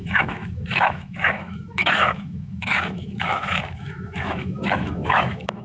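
A hand kneading a wet paste of pounded herbs and yogurt in a stone bowl, in rhythmic strokes about two to three a second, over a steady low hum; the strokes stop near the end.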